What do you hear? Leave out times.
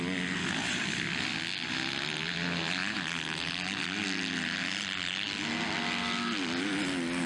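Several motocross bikes racing, their engines revving hard with the pitch repeatedly rising and falling as they accelerate and shift.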